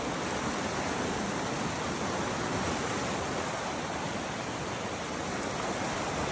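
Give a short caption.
Flood-swollen stream, normally ankle-deep, now running several feet deep after heavy rain: steady, loud rushing of fast turbulent water.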